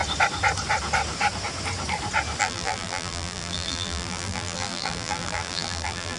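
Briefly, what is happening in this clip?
Outdoor ambience.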